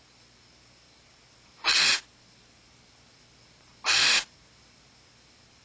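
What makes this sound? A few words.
barn owl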